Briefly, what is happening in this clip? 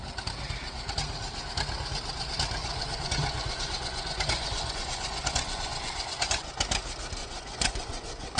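1940 John Deere B's two-cylinder engine running as the tractor drives in reverse and makes braking turns, its exhaust giving a steady train of sharp, even beats.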